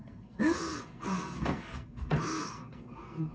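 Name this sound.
human gasp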